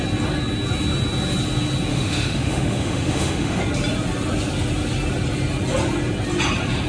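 Steady low rumble of restaurant background noise, with a few brief, soft eating sounds as ramen noodles are lifted from the bowl with chopsticks and eaten.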